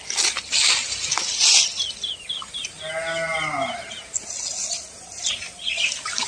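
Rustling of grass and water-hyacinth leaves as a person pushes through them, loudest at the start. About two and a half seconds in comes a single bleat from a goat or sheep, about a second long, dropping in pitch at its end.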